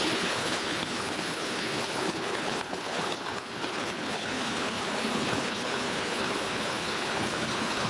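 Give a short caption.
HO scale model freight train rolling past on sectional track, its wheels on the rails making a steady rushing clatter.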